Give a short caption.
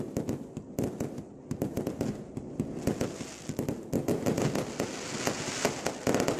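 Set-piece fireworks burning with rapid, dense crackling pops.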